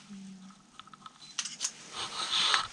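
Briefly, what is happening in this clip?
Scattered clicks, knocks and brief rustles of people moving about on a littered wooden attic floor, over a faint steady low hum.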